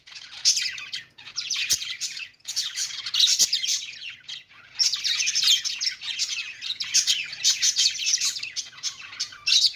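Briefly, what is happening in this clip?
A group of caged budgerigars chattering: many overlapping high chirps and warbles with no break, apart from a few brief lulls.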